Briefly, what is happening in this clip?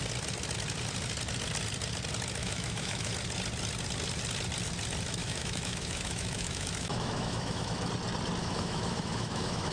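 Twin Pratt & Whitney R-2800 radial engines of a Grumman F7F Tigercat running at idle with a steady low rumble as the aircraft taxis.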